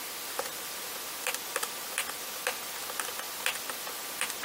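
Light, sharp clicks of small plastic model-kit parts being handled between the fingers, about eight in an uneven run starting about one and a half seconds in.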